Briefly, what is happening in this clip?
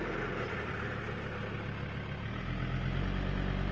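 Ford Ranger ute's engine running under load at low speed while towing a heavy caravan out of a mud bog.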